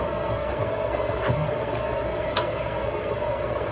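MAS VR6A radial drill running with a steady mechanical hum as its spindle power-feeds downward. A sharp click right at the start as the feed lever is engaged, then two lighter ticks.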